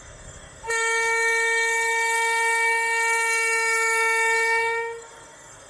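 Horn of a WAG12 twin-section electric locomotive sounding one long steady blast of about four seconds, starting suddenly about half a second in and then cutting off.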